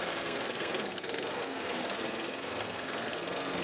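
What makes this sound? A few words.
lawn mower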